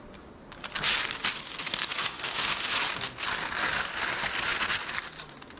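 A brown paper bag rustling and crinkling as it is opened and wrapped hot dogs are packed into it. The crackle is busiest from about half a second in until shortly before the end.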